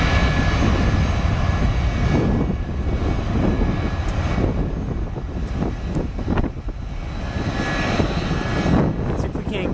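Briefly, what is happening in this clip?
Jet airliner engines on an airport's runways and taxiways, heard as a loud steady rumble.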